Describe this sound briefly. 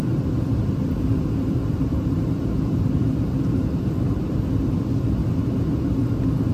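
Boeing 737-700 cabin noise in flight: the steady rumble of the CFM56-7B engines and airflow, with a low hum running through it.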